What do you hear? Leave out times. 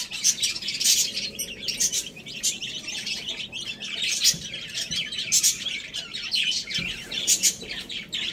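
Baby chicks peeping continuously: many short, high cheeps overlapping one another.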